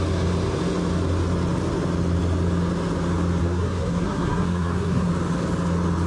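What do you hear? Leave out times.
Kubota DC-70G Plus combine harvester running under load as it cuts rice.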